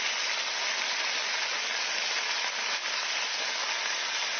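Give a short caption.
Potato and brinjal pieces sizzling as they fry in an iron kadai, with a metal spatula scraping and clicking against the pan as they are stirred.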